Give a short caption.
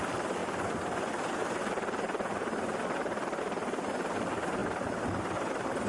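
Light helicopter's engine and rotor running steadily on a ship's helideck, an even rushing noise.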